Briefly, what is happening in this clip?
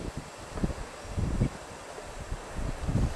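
Wind on a handheld camera's microphone, with irregular footsteps, rustling and knocks from walking through long grass and climbing over a stile at a stone wall.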